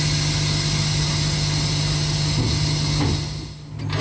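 Cab interior of an all-electric Class 8 tractor at a standstill, ready to drive: a steady low hum with a thin high whine and no engine running. The sound dips away briefly near the end, then louder noise comes in as the truck starts off.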